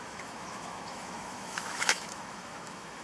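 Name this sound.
crow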